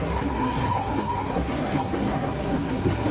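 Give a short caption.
Narrow-gauge train hauled by a Hunslet diesel locomotive running, heard from the carriage: a steady engine drone with the wheels running on the track.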